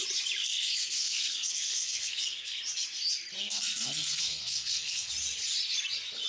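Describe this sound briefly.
A room full of budgerigars chattering and chirping, a dense, continuous warble of quick high chirps.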